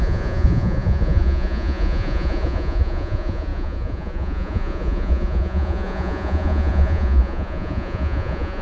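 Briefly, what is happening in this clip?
Car driving on a road: steady engine and road noise.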